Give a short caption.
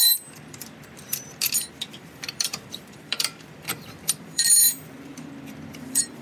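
Loosened steel lug nuts being spun off a car's alloy wheel by hand: a steady scatter of small metallic clicks and rattles, with a few louder ringing clinks as nuts knock together or are set down.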